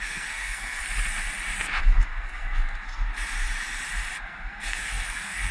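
Aerosol spray paint can hissing as silver chrome paint is sprayed onto a brick wall, in three long bursts with short breaks between, the last running on to the end.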